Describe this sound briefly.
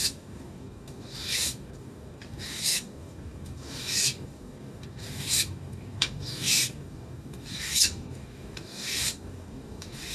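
Knife blade drawn across a Warthog 600-grit diamond sharpening plate with light pressure to sharpen a convex edge.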